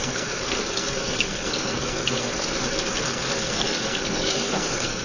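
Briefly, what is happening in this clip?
Tap water running steadily from a faucet and splashing over a waterproof winter glove held under the stream in a stainless steel sink.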